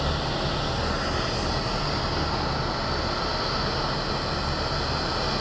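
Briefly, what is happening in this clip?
Airbus A319 jet engines running as the airliner taxis: a steady high whine over a rumble.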